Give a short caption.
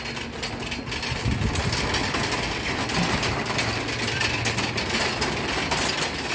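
Empty wire shopping cart rattling as it is pushed over brick paving: a continuous clatter from the wire basket and casters.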